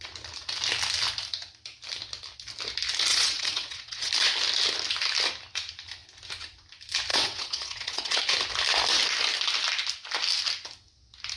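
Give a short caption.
Soap-bar wrappers of paper and plastic film crinkling and crumpling as hands unwrap them, in long stretches with short pauses. A few sharp knocks come as bars are set down on the table.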